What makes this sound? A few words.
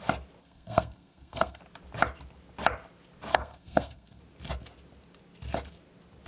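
knife chopping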